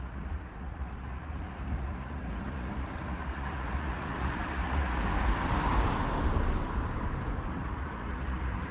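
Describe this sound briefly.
Two cars passing along the street.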